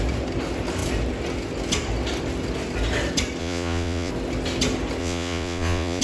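Belt-driven pump jack working a water pump, its mechanism clanking with a sharp click about every one and a half seconds, over the steady drone of old stationary engines running.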